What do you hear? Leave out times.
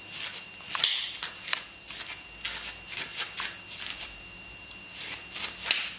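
A small terrier's paws and claws stepping and scratching on a bristly doormat: a string of light, irregular clicks and scratches.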